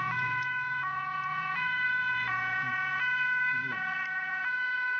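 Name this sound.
ambulance siren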